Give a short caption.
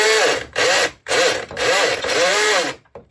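Power drill with a 13/32-inch bit boring bolt holes up through a wooden roof rafter.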